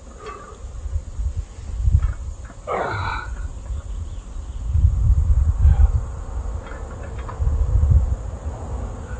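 Insects trilling high-pitched in on-and-off pulses, with intermittent low rumbles and a short falling sound about two and a half seconds in.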